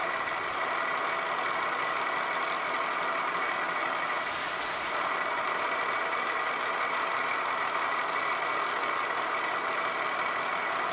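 Vertical milling machine taking a side-milling cut in metal stock with an end mill: a steady, loud cutting noise with a sustained high ringing tone. A brief hiss comes in about four and a half seconds in.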